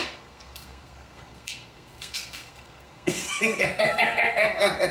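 Eating sounds from a seafood boil: a few short sharp cracks and snaps of shellfish shells being broken open. From about three seconds in, a wordless voice sounds over them.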